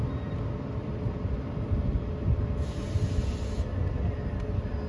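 Class 91 electric locomotive standing at the platform, humming steadily as it waits with its equipment running. About three seconds in comes a hiss lasting about a second, typical of a compressed-air release.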